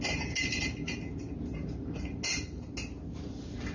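Glass storage canisters being closed and handled on a granite countertop: a few short clinks and knocks of lid and glass, one much louder clink a little past halfway.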